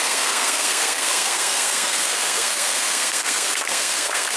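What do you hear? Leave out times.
Mountain stream rushing over rocks in small cascades.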